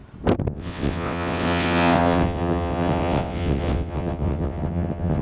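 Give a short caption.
A hatchback's engine revving up as it accelerates.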